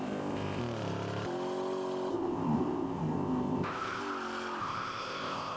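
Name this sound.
car engine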